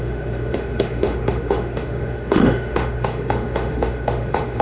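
A seasoning shaker jar shaken over a stainless steel bowl: a run of quick, light taps, about four or five a second, with one louder knock a little past halfway.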